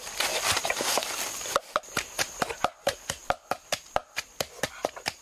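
Quick, even sharp knocks of food being worked with a tool, about four to five a second. Before them, a rustling hiss cuts off abruptly a little under two seconds in.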